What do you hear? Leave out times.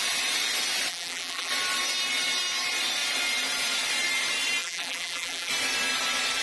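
Horizontal band sawmill cutting lengthwise through an old teak log: the blade runs through the wood with a loud, steady high hiss that does not let up.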